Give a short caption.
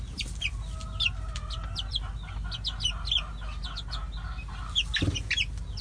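Young American gamefowl in a pen: a steady stream of quick, high cheeping throughout.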